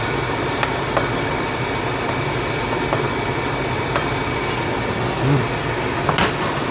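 Wooden spoon clicking and knocking against a stainless steel pot and a ceramic bowl while sauce is spooned out: a few light clicks, then three louder knocks near the end, over a steady faint hum.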